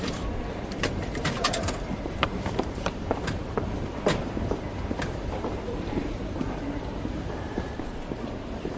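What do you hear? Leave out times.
Railway station ambience.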